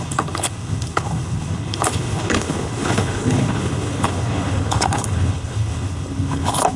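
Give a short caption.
Plastic electrical connector and wiring harness of a throttle sensor being handled and pushed back into place: scattered small clicks and rattles.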